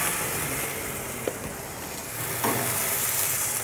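Meat sizzling on a grill rotisserie: a steady, quiet sizzle with two faint pops.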